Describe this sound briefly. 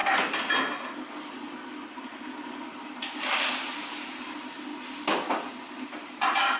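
Metal pots and lids being handled on a stove, clanking several times.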